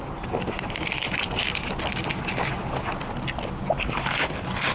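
Close-miked biting and crunchy chewing of a fresh lettuce leaf, with the leaf rustling as it is grabbed and sharp crunches at the bites.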